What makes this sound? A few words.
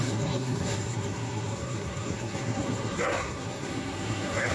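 dog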